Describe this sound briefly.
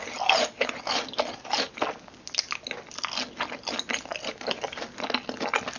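A person biting into a crispy fried bhc Bburing cheese ball.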